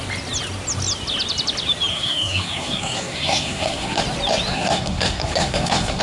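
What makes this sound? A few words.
footsteps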